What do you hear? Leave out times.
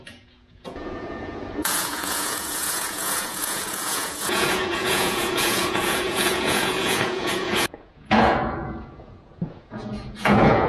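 Electric arc welder welding a steel square-tube frame.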